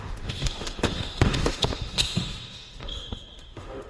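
Basketball bouncing and sneakers squeaking on a hardwood gym floor as players sprint and cut, with repeated sharp thuds of ball and feet and several drawn-out high squeaks, in a reverberant gymnasium.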